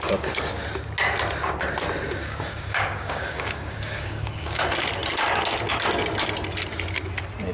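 Metal rigging hardware being handled: shackles, a hook and a crane scale clinking and rattling against the cable and the aluminum tower. Scattered sharp clicks, with a busier stretch of clinking and rustling about four and a half to six and a half seconds in.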